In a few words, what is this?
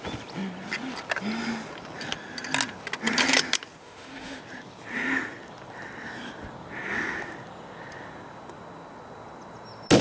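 rifle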